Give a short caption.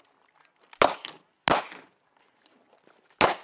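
Semi-automatic pistol shots: six shots at uneven intervals, the last two fired in quick succession.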